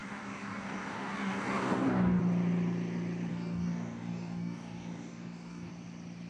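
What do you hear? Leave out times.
A car passes by on the road.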